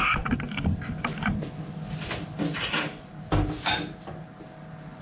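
Kitchen handling noise: a clatter right at the start, then scattered light clicks and a couple of knocks as a fork picks at marinated fish in ceramic bowls.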